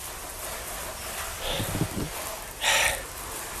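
Steady outdoor rustle with a low rumble, broken by a short noisy burst about three seconds in.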